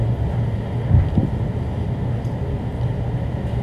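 Steady low hum of room noise with one soft thump about a second in, from a handheld microphone being handled as it is passed to the next speaker.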